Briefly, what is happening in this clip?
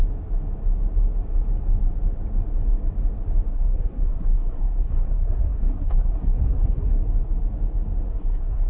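Outdoor street ambience: a steady low rumble with no distinct events.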